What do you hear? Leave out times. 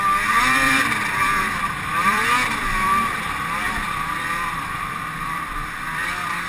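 Ski-Doo Formula Z 670 snowmobile's two-stroke twin-cylinder engine running under way, its revs rising and falling again and again as the throttle is worked.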